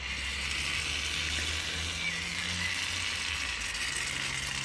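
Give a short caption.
Gillette shaving-foam aerosol can hissing as foam is sprayed out.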